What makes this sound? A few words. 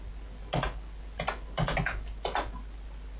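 computer keyboard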